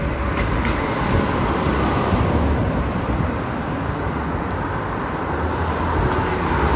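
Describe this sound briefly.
Street traffic noise.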